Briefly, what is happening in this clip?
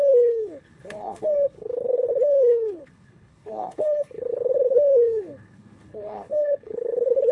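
White red-eyed Barbary dove (domestic ringneck dove, 'puter') cooing.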